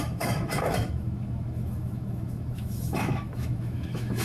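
Short metallic clicks and knocks in the first second as a metal wall-mounted mixing station is seated back onto its wall bracket, then two more handling knocks later. A low steady hum runs underneath.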